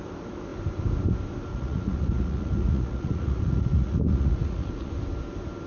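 Wind buffeting the microphone: a low, irregular rumble that swells about half a second in, surges twice, and dies away near the end.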